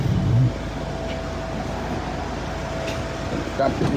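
Hyundai Starex van's engine idling, heard from inside the cab: a steady low rumble with a faint steady whine over it.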